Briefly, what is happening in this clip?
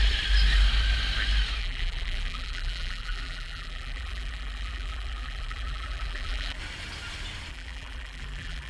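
Motorcycle riding, heard from the rider's helmet with heavy wind rumble on the microphone.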